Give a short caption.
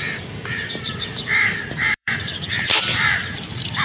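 Crows cawing repeatedly.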